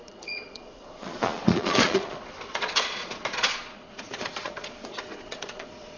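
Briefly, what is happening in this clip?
Drink vending machine: a coin clicks in.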